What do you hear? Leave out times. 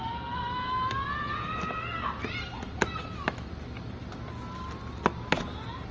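A knife cutting the packing tape on a small cardboard box.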